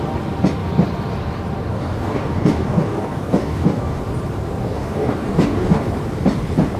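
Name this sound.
train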